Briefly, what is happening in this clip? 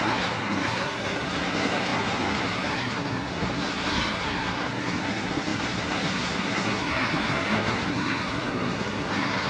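Freight train wagons rolling steadily past on narrow-gauge track, a continuous rolling rumble of wheels on rail.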